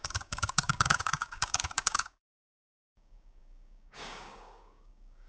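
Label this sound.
sigh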